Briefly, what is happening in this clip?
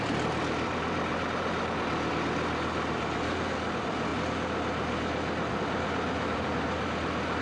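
Small SAME tractor's diesel engine running steadily under load as it pulls and drives a feed mixer wagon discharging the cows' ration.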